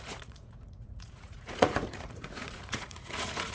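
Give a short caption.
Close handling noises: crinkling and rustling in irregular bursts, as of packaging being handled, with a few sharp knocks and quieter pauses between.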